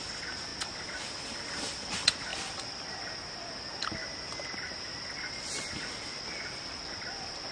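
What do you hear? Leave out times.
Steady high-pitched insect drone with scattered small clicks and smacks of someone chewing and sucking on juicy grapes.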